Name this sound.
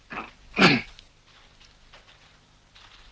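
cough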